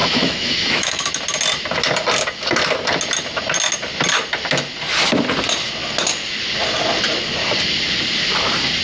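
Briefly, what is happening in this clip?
Hand ratchet wrench clicking in short runs of strokes as a bolt is worked under the truck, with pauses between the runs.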